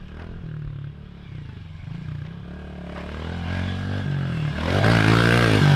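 Pit bike engine revving as the rider accelerates along the track. It rises in pitch and grows louder until it passes close by about four and a half seconds in, then drops away a little.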